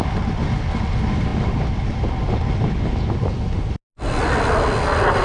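Wind rushing over the microphone and bicycle tyres rolling on tarmac while riding, a steady loud rush. The sound cuts out for a moment about three and a half seconds in, then the same rush resumes.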